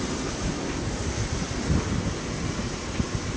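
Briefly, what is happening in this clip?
Steam hissing loudly from the cylinders of two slowly passing steam locomotives, including DB class 01 Pacific 01 066, with a few faint knocks from the running gear.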